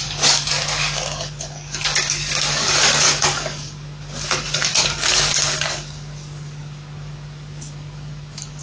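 Bursts of rustling and crackling handling noise with sharp clicks for about six seconds, then only a steady low hum.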